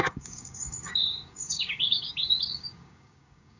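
A sharp click, then a songbird singing in the open air: a run of high chirps followed by a string of quick falling and rising whistled notes that stop about three seconds in.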